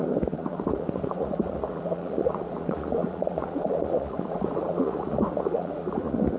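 Muffled underwater ambience of shallow lake water heard through a submerged camera: dense, irregular soft pops and gurgles over a faint steady low hum.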